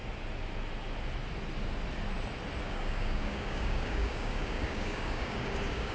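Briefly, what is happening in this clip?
Street traffic.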